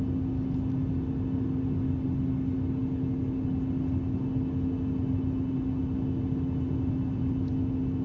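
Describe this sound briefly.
Cabin noise of a flydubai Boeing 737 airliner descending to land: a steady rumble of engines and airflow with a constant low drone.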